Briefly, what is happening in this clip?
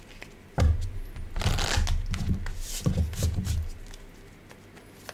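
A deck of oracle cards being shuffled and handled.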